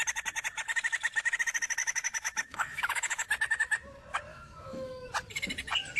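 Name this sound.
laughingthrush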